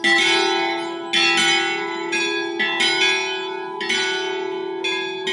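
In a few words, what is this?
church bell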